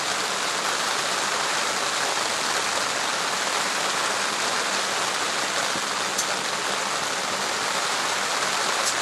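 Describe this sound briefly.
Steady rain falling, an even hiss, with a few sharper drop taps.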